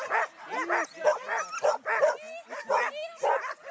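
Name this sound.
dog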